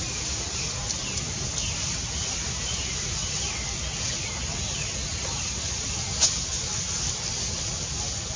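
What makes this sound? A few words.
ambience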